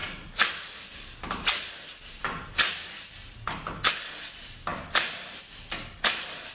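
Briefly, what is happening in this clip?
Cordless drill-driver backing out the bolts that hold the main valve body of a Ford 4R100 automatic transmission, in short bursts.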